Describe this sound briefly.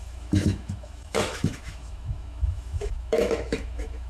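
Glass spice jars, plastic containers and dishes being set down one after another in a kitchen drawer: irregular sharp knocks and clinks, some twenty in all, over a faint steady low hum.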